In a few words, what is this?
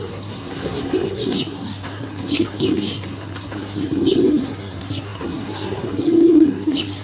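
pigeon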